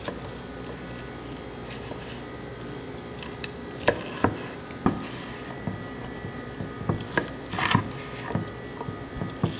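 Knife cutting through a grilled rack of lamb on a wooden cutting board. From about four seconds in come a series of sharp knocks and short scrapes as the blade and the cut chops meet the board.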